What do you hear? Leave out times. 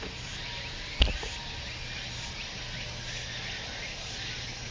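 Steady summer insect chorus, a dense high buzz of rapid ticking.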